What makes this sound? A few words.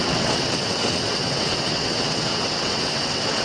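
waves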